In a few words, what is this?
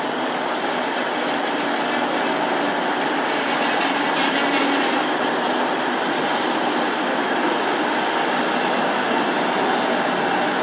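train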